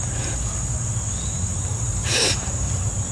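Steady high-pitched chirring of an insect chorus over a low rumble, with one brief breathy hiss about halfway through.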